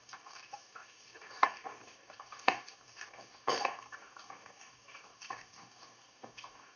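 Knife slicing bell peppers on a wooden cutting board: irregular sharp knocks of the blade hitting the board, the loudest about one and a half, two and a half and three and a half seconds in, with quieter ticks between them.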